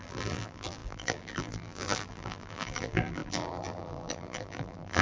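Scattered clicks and metal clunks as a heavy tire on its steel rim is rocked and pushed onto a wheel hub's studs, with one louder knock about four and a half seconds in.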